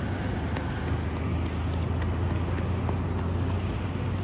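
Steady low vehicle rumble with road noise: a constant low hum, no single event standing out.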